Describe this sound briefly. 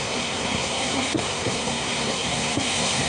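Firework ground fountain hissing steadily as it sprays sparks, growing slightly louder.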